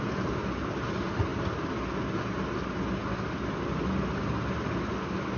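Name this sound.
background noise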